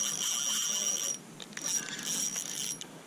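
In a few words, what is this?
fishing reel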